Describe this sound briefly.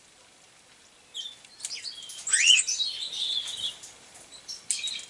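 Aviary parrots calling: a few short chirps.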